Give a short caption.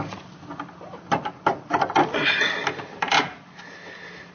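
Light clicks, taps and rustling from hand work around a brake master cylinder and the rags packed beneath it.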